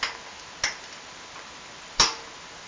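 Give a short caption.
A few scattered sharp metallic clicks and taps of hand tools on a small engine as its cylinder bolts are undone.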